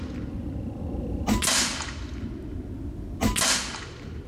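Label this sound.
air rifle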